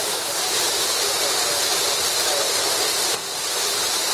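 Theme-park flood-effect water cascading down an artificial rock face and splashing onto the rocks below: a steady rush of falling water.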